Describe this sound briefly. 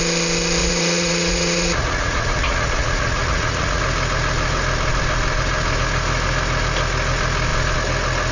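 Case Puma 180 tractor's six-cylinder diesel engine idling steadily.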